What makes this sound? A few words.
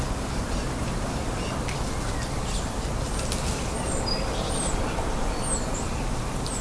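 songbird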